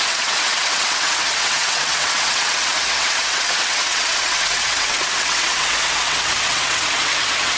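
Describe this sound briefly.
Small garden waterfall spilling over stacked stone slabs into a pond: a steady rush of falling, splashing water.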